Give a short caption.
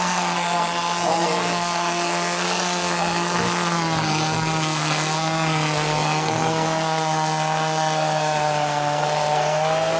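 Engine of a Suzuki Samurai mud truck on giant tractor tires, held at high revs as it lugs through deep mud.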